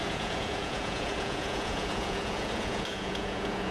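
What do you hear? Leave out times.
Steady, loud drone of running diesel machinery in a ship's engine room, with an even low hum throughout.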